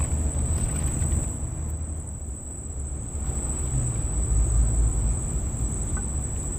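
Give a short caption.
Crickets trilling in one steady, unbroken high-pitched note, over a low rumble.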